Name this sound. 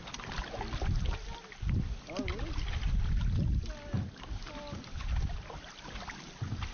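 voices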